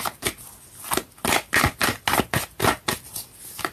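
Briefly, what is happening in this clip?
A tarot deck being shuffled by hand.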